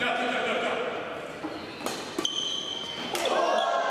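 Badminton rackets striking the shuttlecock during a doubles rally: three sharp hits in the second half. Short high squeaks from the players' shoes on the court floor come between the hits, over the voices of spectators in the hall.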